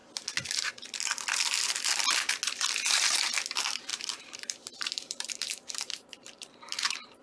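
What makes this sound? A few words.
foil wrapper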